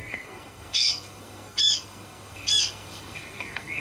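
Fledgling great tit calling: three short, high calls evenly spaced a little under a second apart, followed by fainter chirps near the end.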